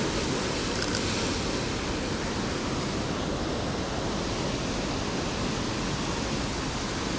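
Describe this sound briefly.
Heavy ocean surf from a large swell breaking and washing over a boulder shore, a steady low wash of noise, with wind on the microphone.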